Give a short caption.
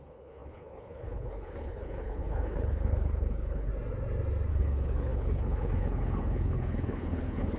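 A CV-22 Osprey tiltrotor passes low overhead.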